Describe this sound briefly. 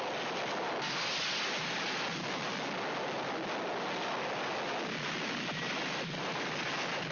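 Loud, continuous blast noise from a string of explosions.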